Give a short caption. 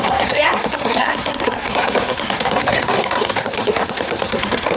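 A mass of koi crowding and splashing at the water's surface: a dense, rapid crackle of small splashes, with voices in the background.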